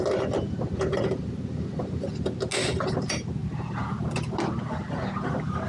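A string of sharp clicks and snaps from hand work on wiring: red-handled cutters trimming tie straps around an evaporator fan motor, with a short scraping rustle about halfway. A steady low hum runs underneath.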